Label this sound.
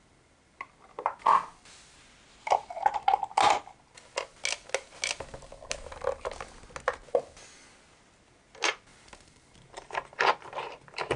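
plastic parts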